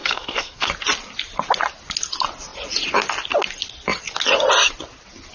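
Close-miked chewing of a soft fruit-filled rice cake: a dense, irregular string of short mouth clicks and smacks, with a longer noisy stretch about four and a half seconds in.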